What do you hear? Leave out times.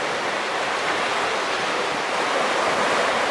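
Small Baltic Sea waves breaking and washing up on a sandy beach: a steady rush of surf that swells a little each time a wave breaks.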